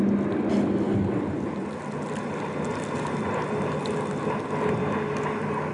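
Westbound double-stack freight train passing: the diesel locomotives' engines droning steadily over the rumble of steel wheels on rail, with a few clicks near the end.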